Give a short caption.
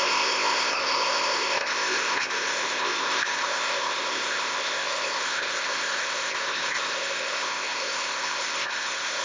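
Handheld heat gun running steadily to shrink heat-shrink tubing over bullet connectors: an even rush of hot air with a steady whine.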